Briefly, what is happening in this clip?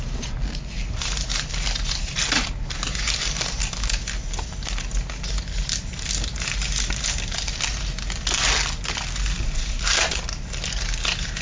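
Trading-card pack wrappers and packaging crinkling and tearing in many short, irregular bursts, as cards are unwrapped and handled.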